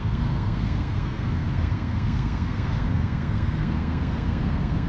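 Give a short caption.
Steady low rumble of distant city road traffic.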